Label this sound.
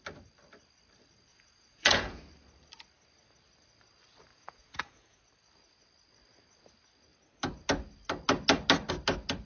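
impact driver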